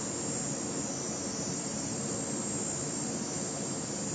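Handheld gas torch burning with a steady hiss, its flame played on thick plastic to soften it for bending.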